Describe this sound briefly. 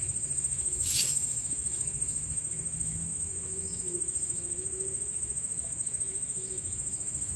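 Steady, unbroken high-pitched drone of insects, crickets or cicadas, over a low rumble.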